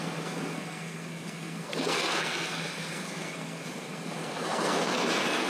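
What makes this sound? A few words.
waves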